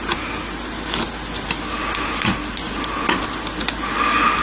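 Light metallic clicks and taps of a small hex key working the grub screw inside a brass padlock body, with two sharper ticks a little past halfway.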